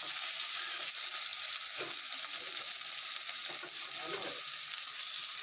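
Chopped onions, green chillies, ginger and garlic sizzling steadily in hot mustard oil in a steel kadai, stirred with a spatula.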